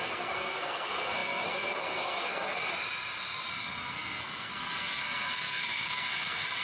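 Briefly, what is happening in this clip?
Victorian 0-4-0 saddle tank steam locomotive working a train of vintage coaches, drawing closer and growing louder.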